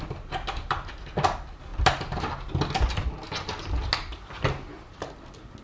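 Pet door flap and frame rattling and clattering as a fat cat squeezes through the tight opening: a run of irregular clicks and knocks that thins out near the end.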